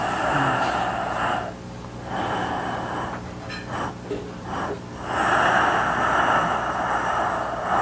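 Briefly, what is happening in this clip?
A man breathing slowly and deeply.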